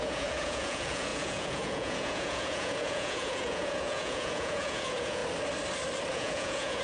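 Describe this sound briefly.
Freight cars of a mixed freight train, covered hoppers and tank cars, rolling past at about 48 mph. Steel wheels rumble and clatter steadily on the rails, with a steady whining tone underneath.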